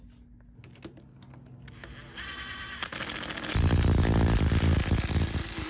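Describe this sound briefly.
Cordless impact driver spinning a crank arm bolt down onto the motor's spindle.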